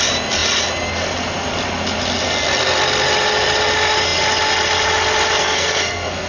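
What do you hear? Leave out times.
Wood lathe spinning a holly pen blank while a turning tool cuts it: a steady motor hum under a hissing scrape of the cutting that swells and fades in strokes.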